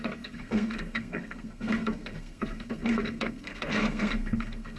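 Irregular clicks, taps and knocks, one or two a second, from a procession throne being carried on its poles, with faint voices murmuring underneath.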